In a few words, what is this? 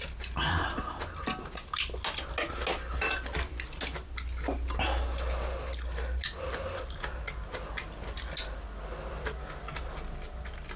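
cutlery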